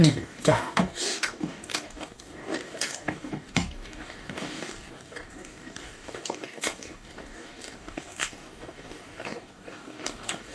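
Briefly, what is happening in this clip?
Two people chewing and biting into fried shyabhale and momo close to the microphone, with frequent wet mouth clicks and occasional clinks of dishes and cutlery.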